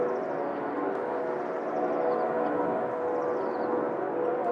Easter Sunday 6am Łódź, Poland - Rooftop, Easter Sunday 6am Łódź, Poland
rooftop recording made at 6am on Easter Sunday. The bells mark the beginning of the procession around the church. Recorded during a sound workshop organized by the Museum Sztuki, Lodz.
8 April, 06:00